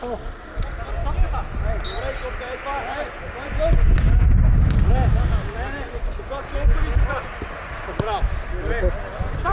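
Football being kicked on artificial turf, with sharp thuds about three and a half seconds in and again about six and a half seconds in, while players' voices call out across the pitch. A low rumble swells for a second or so around the first kick.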